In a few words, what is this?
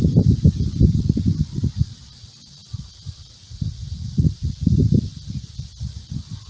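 wind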